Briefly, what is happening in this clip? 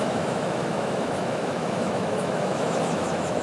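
Steady rushing background noise.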